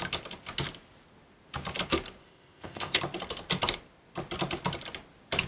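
Computer keyboard typing in short bursts of rapid key clicks with brief pauses between them.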